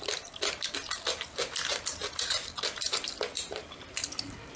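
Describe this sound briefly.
Close-miked chewing and eating of rice noodles in spicy broth: a run of wet mouth clicks and smacks.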